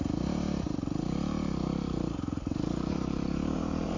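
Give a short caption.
Yamaha YZ250F four-stroke single-cylinder dirt bike engine under way, picked up by a helmet-mounted microphone, its pitch climbing several times as the rider accelerates and shifts. Wind noise on the microphone runs over it.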